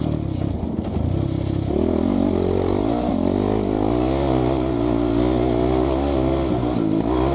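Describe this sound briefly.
Quad (ATV) engine running hard under way on a rough dirt track, its pitch rising and falling over and over as the throttle opens and closes.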